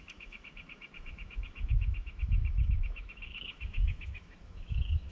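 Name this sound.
animal call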